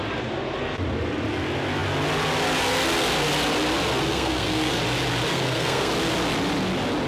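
A field of dirt late model race cars running hard around a dirt oval: several V8 engines at once, their pitches rising and falling as the drivers get on and off the throttle. The sound grows louder and hissier through the middle as the cars come by, and eases off near the end.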